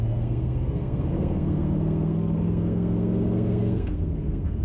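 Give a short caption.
Cammed 351 Windsor V8 with forward-facing headers in a Fox-body Mustang, heard from inside the cabin while driving.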